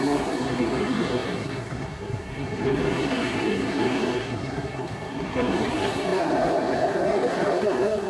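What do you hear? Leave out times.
A train passing on the track.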